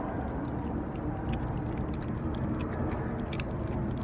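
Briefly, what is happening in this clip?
Three cats eating wet pâté cat food from plastic bowls: continuous wet smacking, chewing and licking, with many small clicks.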